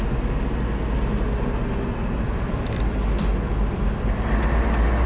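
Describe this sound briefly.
Expedition vehicle driving along a narrow track: a steady, heavy low rumble of engine and running gear.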